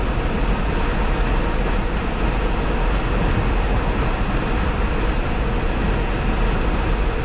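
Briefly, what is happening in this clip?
Steady road noise of a vehicle cruising at freeway speed: a constant low rumble with tyre hiss above it, unbroken throughout.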